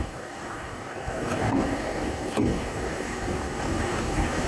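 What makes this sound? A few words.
car door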